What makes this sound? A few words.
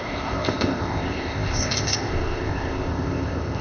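padlock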